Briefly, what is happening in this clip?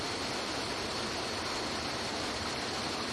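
Steady rushing of a mountain stream's running water.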